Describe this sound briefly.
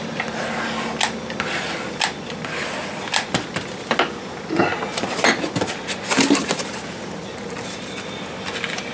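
Cardboard sheets and a hot glue gun being handled on a wooden workbench as the layers are glued and stacked: about a dozen sharp clicks and taps at uneven intervals.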